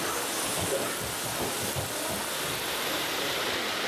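Steady rushing and rumbling of model trains running on the layout's tracks, with faint irregular low knocks.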